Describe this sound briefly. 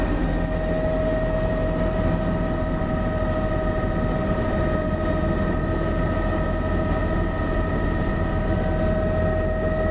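Helicopter running steadily, heard from inside its cabin, as it settles onto a creek gravel bar: a dense rotor and engine noise with a steady high whine over it.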